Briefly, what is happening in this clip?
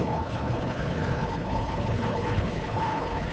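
A BelAZ mining dump truck driving past.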